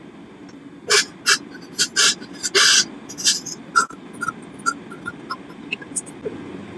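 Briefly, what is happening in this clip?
A person sniffing sharply through the nose several times.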